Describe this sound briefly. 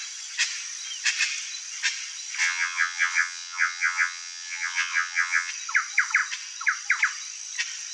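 Outdoor nature ambience.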